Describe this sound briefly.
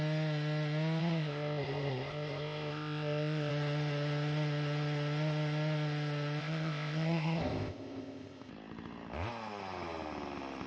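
Stihl 025 two-stroke chainsaw at full throttle cutting through a hard ash log, its pitch dipping now and then as it bogs under the load.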